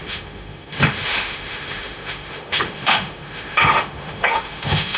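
A few light knocks of a wooden cutting board and utensils against a frying pan, then near the end diced onion scraped into hot oil starts to sizzle.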